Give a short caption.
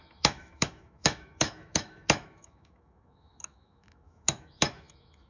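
A hatchet striking a steel punch set in the chuck of a DeWalt 20V impact driver, to drive out a screwdriver bit broken off and jammed inside.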